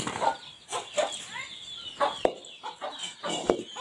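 Hens clucking in short repeated calls, several a second, with two sharp clicks partway through.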